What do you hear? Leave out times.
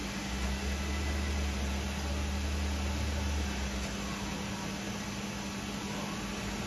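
EMCO Turn 425 MC CNC twin-spindle lathe powered up, giving a steady machine hum with a couple of sharp clicks.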